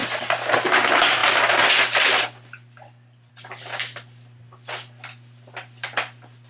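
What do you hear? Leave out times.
A folded paper map being handled and unfolded.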